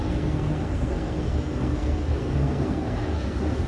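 Steady low background hum of building ventilation and equipment noise, with no distinct events.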